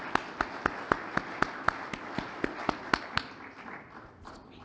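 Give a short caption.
Applause.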